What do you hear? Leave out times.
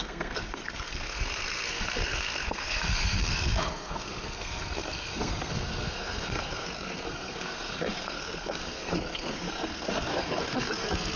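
Mountain bike ridden fast down a dirt forest trail, heard from a chest-mounted camera: a steady rushing of tyres on dirt and wind on the microphone, with irregular rattles and knocks from the bike over bumps and roots.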